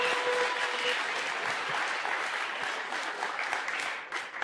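An auditorium audience applauding, the clapping thinning out and dying away near the end.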